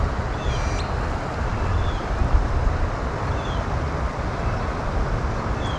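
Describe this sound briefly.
Wind rumbling on the microphone.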